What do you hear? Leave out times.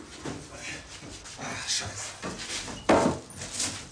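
Repeated hard blows of a long-handled tool against a barred window frame, a string of separate knocks and thuds.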